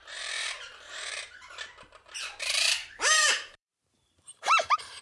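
Parrot squawking: a few harsh screeches, then a clear arched call. After a short pause, a quick run of short rising-and-falling calls begins near the end.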